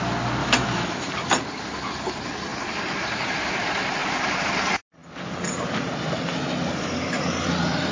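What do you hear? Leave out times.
Heavy truck engines running close by, a steady low drone under a noisy haze with scattered clicks and knocks.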